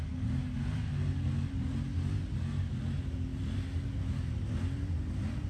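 Honda Talon side-by-side's engine running hard, its revs rising and falling repeatedly as it pushes through deep mud and water.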